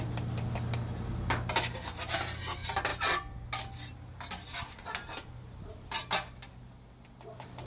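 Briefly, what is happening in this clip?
A chef's knife knocking and scraping on a stainless steel pan as kernels are shaved off a roasted ear of corn, a run of sharp metallic clicks.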